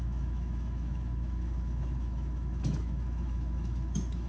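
A steady low mechanical hum, with two brief sharp clicks of cutlery against dishware about three and four seconds in.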